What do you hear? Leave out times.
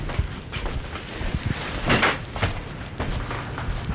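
Scattered soft knocks and rustles of people moving about a house.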